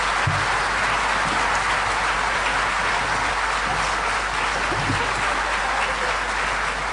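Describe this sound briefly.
Audience applauding: a dense steady wash of clapping that rises at once and holds, with a few sharper single claps standing out.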